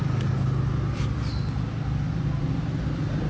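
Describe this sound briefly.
Modenas MR3 motorcycle's single-cylinder four-stroke engine running steadily at idle, with a few light clicks over it.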